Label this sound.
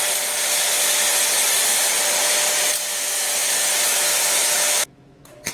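welder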